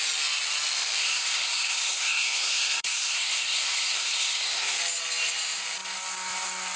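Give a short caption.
Hand-held electric sander running with its abrasive pad scraping against the painted steel of a tractor frame, feathering the edges of the old paint before repainting. The motor's pitch wavers as the sander is pressed and moved.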